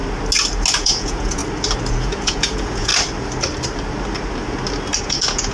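Irregular light clicks and taps of hands working on the open metal chassis of an all-in-one computer, in small bunches about half a second in and again near the end.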